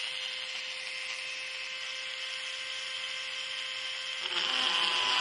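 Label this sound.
rotary tool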